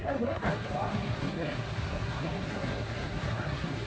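Motorcycle engine idling with a steady low pulse, with people's voices over it.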